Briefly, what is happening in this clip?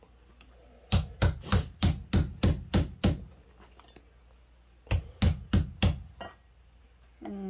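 Ball-peen hammer tapping the steel petals of a hand-forged steel rose to curl them in toward the centre. Sharp taps come in quick runs of four to eight strikes, with short pauses between the runs.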